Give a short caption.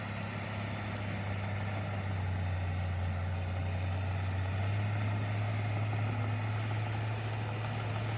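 Komatsu crawler bulldozer's diesel engine running under load as it pushes soil, a steady low drone whose note dips and rises a little, with two very short dropouts.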